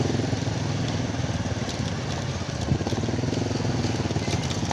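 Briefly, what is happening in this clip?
Motorcycle engine running while riding, its note rising and falling a few times with the throttle, over steady road and wind noise.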